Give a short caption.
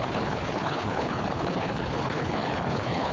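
Small propeller airplane in flight: a loud, steady drone of engine and propeller blended with rushing airflow noise, unchanging throughout.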